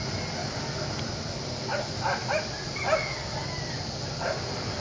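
Five short, sharp animal calls, bunched in the middle and spaced less than a second apart, over a steady background noise.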